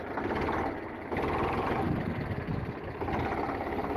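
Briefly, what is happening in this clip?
Eicher 485 tractor's three-cylinder diesel engine running steadily at low revs as the tractor is driven slowly over soft ground, with a few short knocks and rattles.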